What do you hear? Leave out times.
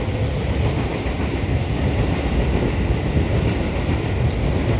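Electric train running on the tracks: a steady rumble.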